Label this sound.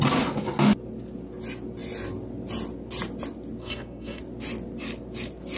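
spatula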